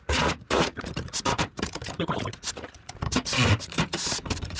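Irregular clicks, taps and scrapes of a hand-held air saw being handled and set against the Jeep cab's sheet-metal wall, before the cut starts.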